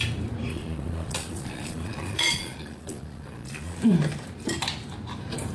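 Chopsticks clicking and scraping against plastic takeout bowls in a few separate knocks. About three and a half seconds in comes the loudest sound, a short low sound that falls in pitch.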